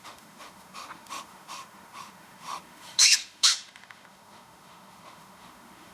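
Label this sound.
dog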